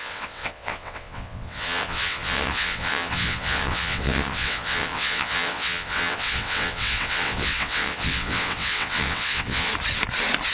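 Hand air pump being worked to inflate an inflatable float tube: a quick, even rhythm of air rushes, about four a second, starting about a second in.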